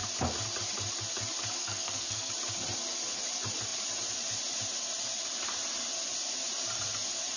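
Kitchen faucet running steadily into a sink, with light clicks of a utensil stirring batter in a plastic tray and one knock about half a second in.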